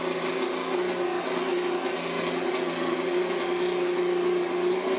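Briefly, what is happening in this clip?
1968 Honda RA301 Formula One car's 3-litre V12 engine running steadily during warm-up.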